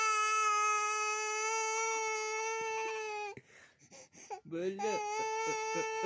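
Toddler crying: one long, steady, high wail lasting about three and a half seconds, a few catching breaths, then a second wail about five seconds in that breaks up into short sobs.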